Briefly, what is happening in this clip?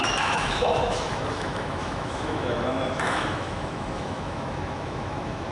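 Table tennis ball clicking off bats and the table as a rally ends, with brief high squeaks of shoes on the court floor.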